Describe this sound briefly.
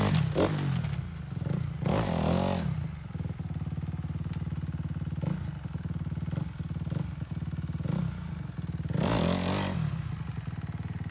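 Kawasaki KLX110 pit bike's small four-stroke single running steadily.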